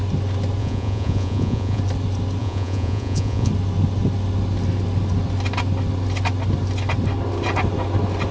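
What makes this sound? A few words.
wrench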